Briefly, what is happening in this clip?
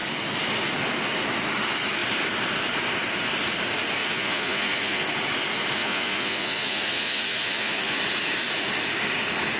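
Boeing 737-300's CFM56-3 turbofan engines running steadily at ground idle: a loud, even hiss with a faint high whine held at one pitch.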